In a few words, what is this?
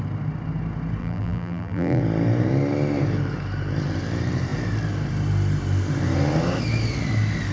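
motorcycle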